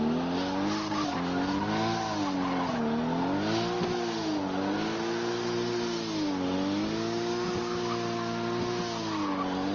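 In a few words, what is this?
drift car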